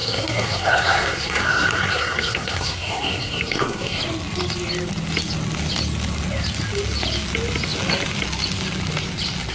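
Chickens clucking and small birds chirping in short repeated calls, over a light crackle from small octopus grilling on a wire rack over charcoal.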